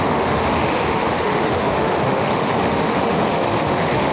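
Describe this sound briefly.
River in flood, its white water rushing over rapids and through stone bridge arches.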